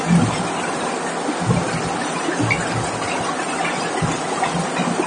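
Heavy rain falling steadily, with scattered louder drops tapping on a corrugated zinc roof.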